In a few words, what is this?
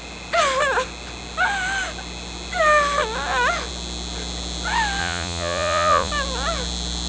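animal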